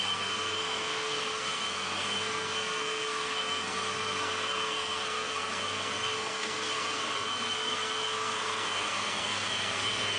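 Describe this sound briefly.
Eureka AirSpeed Pet Rewind upright vacuum running steadily with a constant whine, pushed back and forth over carpet.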